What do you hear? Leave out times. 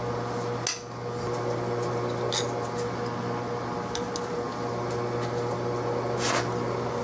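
Steady low hum in a small workshop, with a few light clicks and knocks of small metal gun parts and the wooden forend being handled and fitted.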